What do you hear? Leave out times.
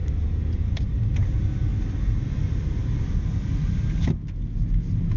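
Car driving, its engine and tyre noise a steady low rumble heard from inside the cabin.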